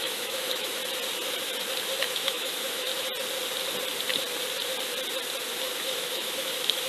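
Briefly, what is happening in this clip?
Underwater audio from an action camera sunk on a fishing line.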